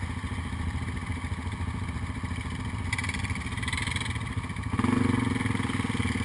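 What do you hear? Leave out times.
ATV engine idling.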